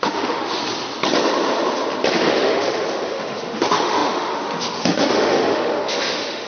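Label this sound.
tennis ball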